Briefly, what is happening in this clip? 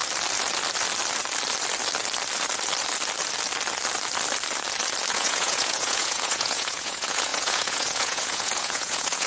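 Steady rain falling on the surface of a lake, a dense patter of many small drops hitting the water.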